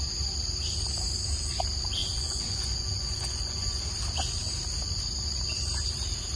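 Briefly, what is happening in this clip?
Steady high-pitched chorus of insects over a low rumble, with a handful of short squeaks that fall in pitch.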